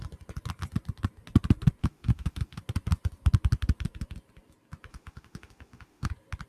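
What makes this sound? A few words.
finger tapping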